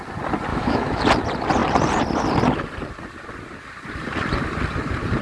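Wind buffeting the microphone in uneven gusts, loudest in the first half and easing off about three seconds in.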